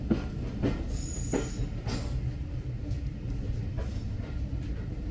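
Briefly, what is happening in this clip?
Train carriage rolling along, heard from inside.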